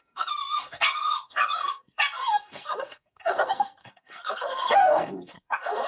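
Boston terrier making a quick run of short, high squeaky whines and yips, many sliding up or down in pitch, a chatter that sounds like a dolphin.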